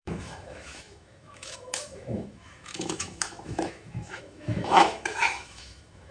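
Kitchen prep sounds: irregular cutting, scraping and knocking as ingredients are cut and handled, loudest about five seconds in.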